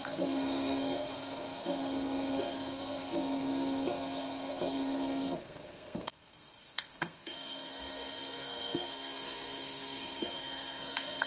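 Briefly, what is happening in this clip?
Stepper motor driven by a TB6600 microstep driver, running with a steady whine made of several pitched tones that pulse at a regular rhythm.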